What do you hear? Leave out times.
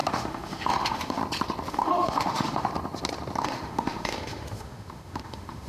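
One-wall handball rally: an irregular run of sharp slaps as the small rubber ball is struck by hand and hits the concrete wall, with players' footsteps on the court.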